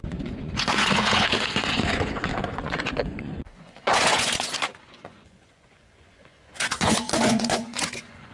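Car tyre rolling over and crushing objects on asphalt: crunching and sharp cracking in three separate bursts, a long one starting about half a second in, a short loud one near the middle, and another near the end.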